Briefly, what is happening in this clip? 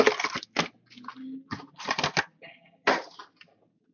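Hockey trading-card boxes and packs being handled and opened.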